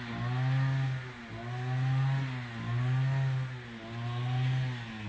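Two-stroke brush cutter engine running while cutting brush, its revs rising and falling in pitch about five times, roughly once every second and a quarter.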